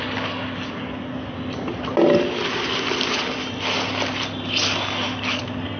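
Fresh leafy greens rustling and crumpling as they are pressed by hand into a cooking pot. About one and a half seconds in there is one sharp knock that rings briefly, and a faint steady hum sits underneath.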